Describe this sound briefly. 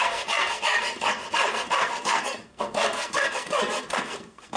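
Brand-new, factory-sharp Veritas backsaw cutting into a pine board by hand.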